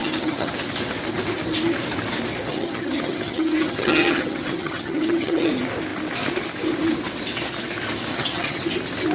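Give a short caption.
A loft full of domestic pigeons cooing continuously, many birds overlapping, with a few brief sharp noises among them.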